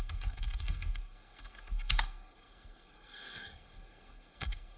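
Computer keyboard being typed on: a quick run of keystrokes, then single sharper clicks about two seconds in and near the end.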